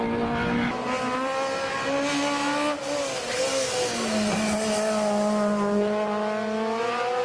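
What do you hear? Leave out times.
Racing car engines revving hard on a hill-climb course, one car after another; the pitch climbs and drops repeatedly with gear changes and corners.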